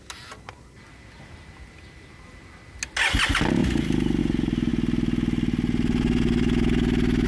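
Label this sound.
motorcycle exhaust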